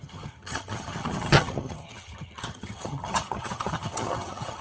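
Cardboard shipping box being opened by hand: flaps pulled apart and folded back, with irregular cardboard knocks and rustling. The loudest knock comes about one and a half seconds in.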